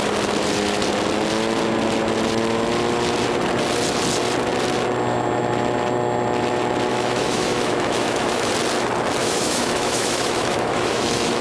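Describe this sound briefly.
Electric pusher motor and propeller of an EasyStar II RC model plane in flight, heard from on board.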